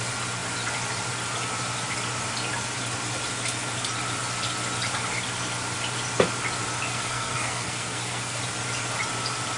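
Reef aquarium water running: a steady trickle with small drips and splashes over a low, steady hum. A single sharp click about six and a half seconds in is the loudest sound.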